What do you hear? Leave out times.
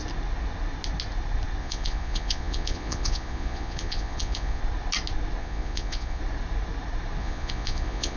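Irregular small clicks of buttons being pressed to step through a camera's on-screen settings menu, some in quick pairs, over a steady low hum.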